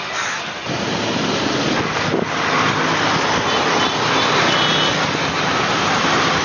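Steady roadside traffic noise: a dense hum of vehicle engines and passing traffic, with a brief knock about two and a half seconds in.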